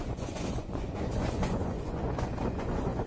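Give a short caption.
Passenger train coaches running at speed: a steady rush of wheels on the rails with many irregular clicks as the wheels pass over joints, and wind buffeting the microphone held outside the moving coach.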